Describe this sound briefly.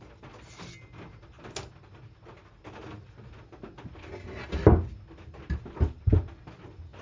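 Scattered knocks and bumps of a wooden board and hand tools being handled on a work surface.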